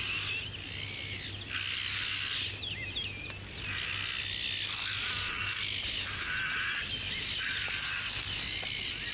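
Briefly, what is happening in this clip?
A flock of azure-winged magpies giving harsh alarm calls over and over, several birds overlapping, as they mob a snake at their nest.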